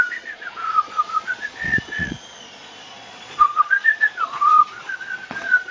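A person whistling a tune in two phrases, the pitch stepping up and down, with a pause between the phrases. A couple of low, dull thumps come about two seconds in.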